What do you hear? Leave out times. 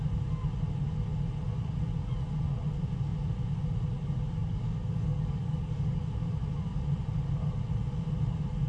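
Waterfall and river rapids making a steady, unbroken roar, heaviest in the low rumble with a hiss of white water above it.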